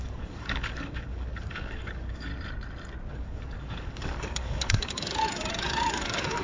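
Daiwa spinning reel being cranked, its gears and handle ticking, as line is wound in against a heavy hooked conger eel. A sharp knock comes about four and a half seconds in, over a low steady rumble.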